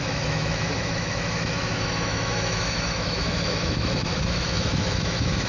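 Diesel engine of a wheeled excavator running steadily, with a few low thumps in the second half.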